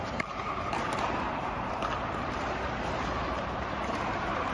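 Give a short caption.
Busy indoor pickleball hall: a steady din of hall noise with scattered sharp pops of paddles hitting plastic balls on nearby courts.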